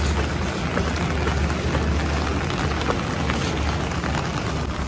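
Rain falling on an umbrella held over the microphone: a steady hiss of many small drop hits over a steady low rumble.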